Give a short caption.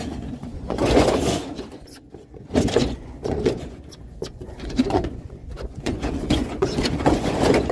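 Irregular scraping, knocking and clattering bangs of bulky scrap being shoved and wedged into a nearly full truck load, with occasional squeals of things rubbing together.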